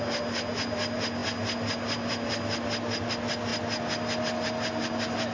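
Helicopter taking off: the rotor beats evenly about seven times a second over the steady running of the turbine engines, with a whine that rises slowly in pitch. Heard loud from on board.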